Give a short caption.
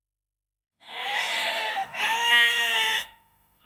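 Goat bleating over and over.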